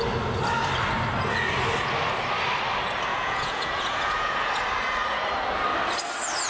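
A basketball being dribbled on a hardwood court amid steady arena crowd noise. Near the end, a high-pitched sweep falls quickly in pitch.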